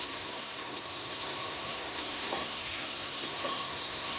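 Rice and vegetables frying in ghee in a steel pan as they are stirred: a steady sizzling hiss over a faint steady hum, with a light tap of the spoon against the pan about two and a half seconds in.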